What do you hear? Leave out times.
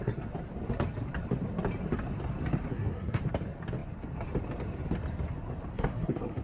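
Blackpool 'Boat' open-top tram 606 running along the track: a steady rumble from the wheels and running gear, with frequent irregular clicks and knocks from the wheels on the rails.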